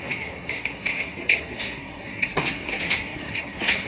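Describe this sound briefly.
Passenger train coaches rolling past on the track, with their wheels knocking over rail joints and points at uneven intervals over a steady rumble.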